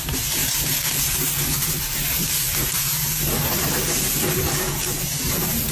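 Powdered laundry detergent pouring in a stream into a foamy top-loading washing machine, a steady hiss over a constant low hum from the machine.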